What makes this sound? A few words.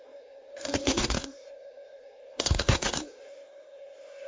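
MIG welder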